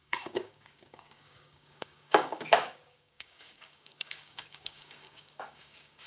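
Items being picked up and set down on a barber's worktop, with short knocks and clatters, the loudest a double clatter about two seconds in. Then hands rubbing together, giving a run of small clicks.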